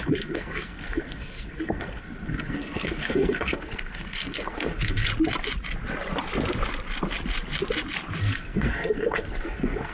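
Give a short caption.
Water splashing and sloshing, with many short, irregular knocks and clicks.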